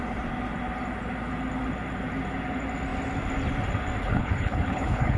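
Newag Griffin EU160 electric locomotive accelerating with a passenger train as it approaches: a steady electric hum over a low rumble of wheels on rails that grows louder over the last couple of seconds.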